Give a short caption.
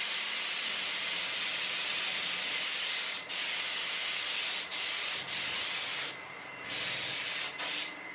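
Compressed-air spray gun spraying paint onto a motorcycle wheel: a steady, loud hiss of air and atomised paint. It breaks off briefly a number of times.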